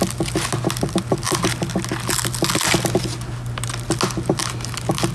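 Cracked iPad mini screen glass crackling and clicking as it is pried up from the edge with a thin metal pick: a scatter of small, irregular cracks and clicks, a few of them sharper.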